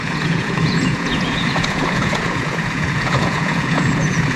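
Steady outdoor background noise with a low hum and a few faint, scattered ticks.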